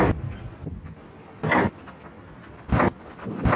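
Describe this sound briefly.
A series of sharp, short knocks over faint background noise.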